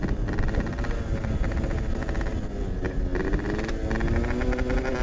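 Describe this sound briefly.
Yamaha F1ZR's single-cylinder two-stroke engine pulling the motorcycle along at a steady speed.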